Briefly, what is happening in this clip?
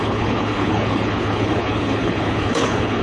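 Portable evaporative air cooler running in cooling mode on fan speed 3: a steady fan rush over a low motor hum.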